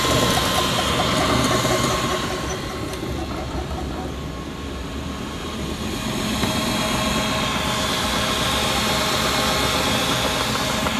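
Ultimaker 3D printer running a print: its stepper motors whine, shifting in pitch as the head moves, over the steady hiss and hum of its cooling fans.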